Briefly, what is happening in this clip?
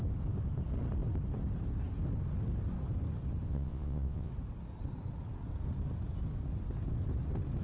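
Steady rumble of road and wind noise from a car driving at speed on a highway, heavy in the low end.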